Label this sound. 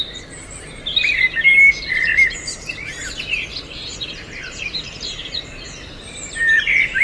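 songbird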